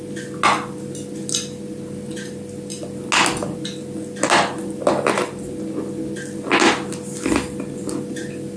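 Bites and chewing of a dry, powdery chunk of jasmine edible clay: about seven irregular crunches, the loudest about six and a half seconds in.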